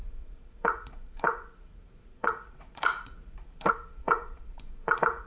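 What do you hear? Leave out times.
Chess website's move sound.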